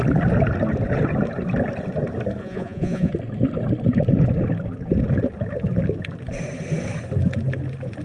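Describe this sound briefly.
Underwater sound of scuba diving: continuous bubbling and water rumble.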